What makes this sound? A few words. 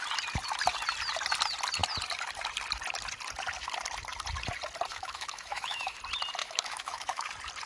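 stream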